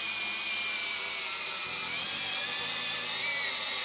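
Power drill with a hex socket driving a self-drilling hex-head screw through steel flat bar: a steady motor whine under load, wavering slightly in pitch. The drill point has passed through the steel and the thread is cutting its way in like a normal screw, the sign of a drill point long enough for the sheet thickness.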